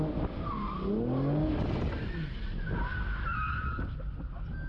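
A Lexus RC 350's V6 revs up hard twice in the first second and a half while the car drifts. The tyres then hiss and slide on wet pavement as the engine note drops back.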